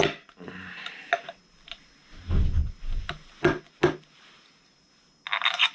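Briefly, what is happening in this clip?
Scattered metal clicks and knocks of bolts and a timing cover being handled.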